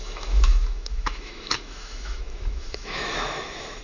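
Tarot cards being handled: a few soft clicks and taps as a card is drawn and laid on the table, with a brief sliding swish about three seconds in as it is put in place.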